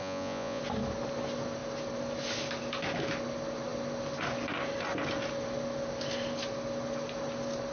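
A few light knocks and clicks of objects being handled, over a steady low hum.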